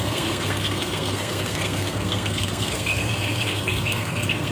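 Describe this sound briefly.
Fish deep-frying in hot oil in a wok: a steady sizzle with small crackles.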